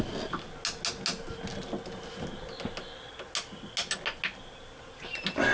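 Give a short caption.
Ratcheting PEX crimp tool clicking as its handles are squeezed down on a half-inch crimp clamp over PEX tubing: sharp clicks, some in quick runs of two or three.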